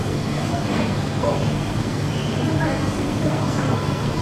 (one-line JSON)
{"title": "berlin, hermannplatz: warenhaus, tiefkühlabteilung - the city, the country & me: frozen-food department at karstadt department store", "date": "2008-06-15 00:08:00", "description": "the city, the country & me: june 2, 2008", "latitude": "52.49", "longitude": "13.42", "altitude": "43", "timezone": "Europe/Berlin"}